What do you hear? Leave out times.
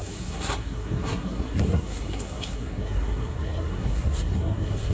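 Car driving on a dirt road, heard from inside the cabin.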